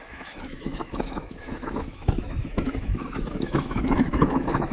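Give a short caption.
Electric mountain bike descending a rough trail: tyres rumbling over dirt, roots and rocks, with the frame and chain rattling in a constant clatter and wind rumbling on the microphone.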